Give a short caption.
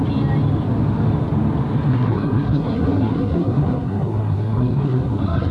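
Steady road and engine rumble heard inside a moving car's cabin.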